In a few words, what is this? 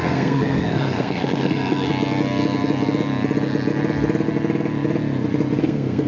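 motorcycle engine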